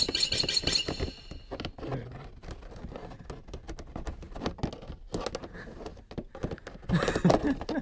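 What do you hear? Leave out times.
A dog chewing and pawing at a keyboard: a steady clatter of knocks and clicks from the keys, with short high-pitched sounds now and then.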